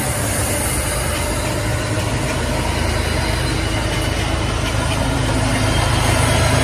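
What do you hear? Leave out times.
Diesel commuter-rail locomotive engine running with a deep, steady drone that grows gradually louder.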